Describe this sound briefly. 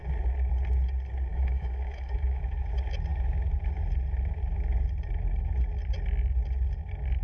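Steady low rumble of a fat bike rolling uphill over a snow-covered gravel trail, with tyre and riding noise.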